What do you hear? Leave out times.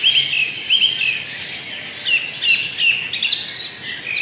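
Many small birds chirping at once in a dense, continuous chorus of short, high chirps.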